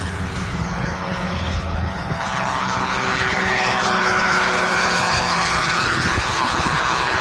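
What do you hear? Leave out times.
Giant-scale radio-controlled PT-19 warbird model in flight, its motor and propeller buzzing steadily and sliding up and down in pitch as it passes and turns.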